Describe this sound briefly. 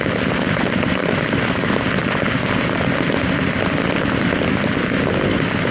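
Torrential rain falling: a loud, steady, dense crackle of drops.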